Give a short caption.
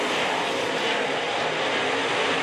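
A field of dirt modified race cars with V8 engines running around the track, their engines a loud, steady mass of sound.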